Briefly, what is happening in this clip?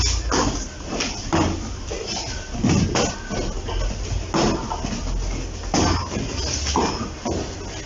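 Shin-guarded kicks landing on a partner's thigh, traded in turn.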